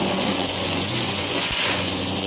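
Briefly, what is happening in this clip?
Electric string trimmer running with a steady buzzing whine as it cuts grass, with a few sharp ticks scattered through.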